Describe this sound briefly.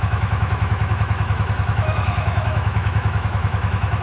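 A small engine running steadily at one speed as a low, even drone, with a faint click or two.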